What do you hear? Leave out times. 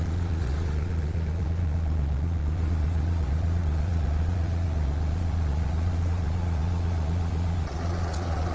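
Farm tractor engine running steadily.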